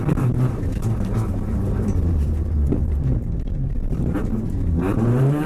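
Rally car's engine heard from inside the cabin: the revs drop and hold low for a few seconds, then climb steadily near the end as the car accelerates.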